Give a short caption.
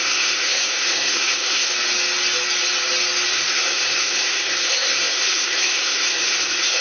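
Iroaster600 coffee roaster running: its motor hums steadily while green coffee beans tumble and rub against the drum with an even hiss. The beans are still green early in the roast, and no cracking is heard yet.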